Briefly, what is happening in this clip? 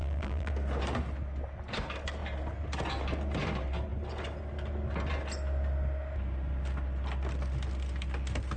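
An excavator bucket crushing a rusted-out pickup truck's cab.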